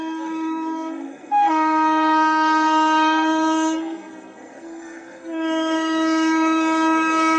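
Horn of an approaching Indian Railways train, sounding long steady blasts. A softer blast is followed by two loud ones of a few seconds each; the last is still sounding at the end.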